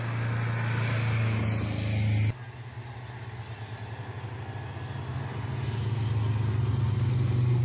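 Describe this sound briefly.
Hill-climb race cars at full throttle, one after another. Each engine note swells as the car draws near.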